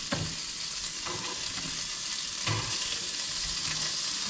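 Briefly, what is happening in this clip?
Beef steak and slices of sausage searing in frying pans: a steady sizzle that grows louder, with occasional light knocks as pieces are laid in the pan.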